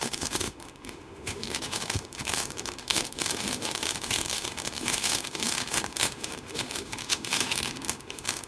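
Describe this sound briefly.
Plastic wrapper of a trading-card pack crinkling and tearing as it is worked open by hand, with irregular sharp crackles throughout.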